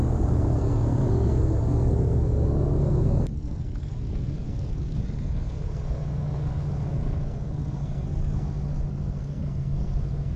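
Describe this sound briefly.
Airboat's engine and aircraft-type propeller running steadily at speed.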